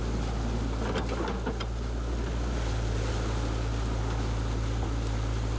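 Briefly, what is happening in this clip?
Floodwater rushing through a breached beaver dam, over the steady low running of a New Holland mini excavator's engine.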